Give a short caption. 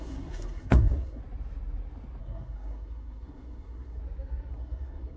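Low steady rumble inside a car cabin.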